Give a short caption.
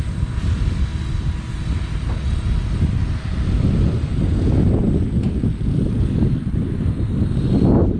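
Electric RC helicopter (Blade Fusion 480 stretched to 550-size rotors) flying overhead: its motor and rotor whine rises and falls in pitch as it manoeuvres and passes.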